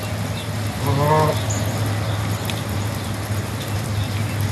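A single short call from one of the grazing waterfowl about a second in, heard over a steady low hum.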